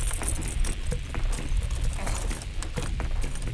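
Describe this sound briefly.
Irregular light knocks and rattles against a plastic kayak, over a low rumble of wind on the microphone.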